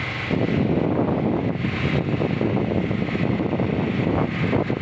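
Fishing boat's engine running steadily, with wind buffeting the microphone.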